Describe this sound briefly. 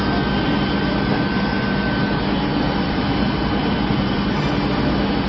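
Microkeratome motor running steadily as its head passes across the eye to cut the corneal flap, a continuous machine hum with faint high whining tones.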